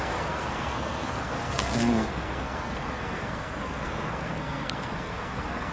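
A bumblebee buzzing briefly close by, about one and a half seconds in: a short, low, steady hum over a constant background hiss.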